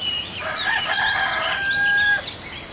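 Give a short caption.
Birdsong: small birds chirping and trilling in quick repeated notes.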